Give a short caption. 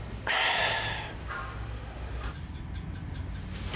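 A run of heavy thumps and knocks in a small room.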